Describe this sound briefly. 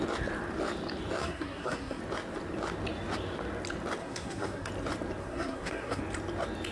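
Chewing and mouth sounds of a person eating curry and rice by hand.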